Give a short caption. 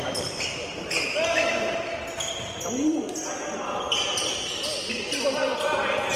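A basketball bouncing and being dribbled on a hardwood gym floor, with players' shoes and scattered impacts, in an echoing hall. People's voices call out throughout, and the words are not made out.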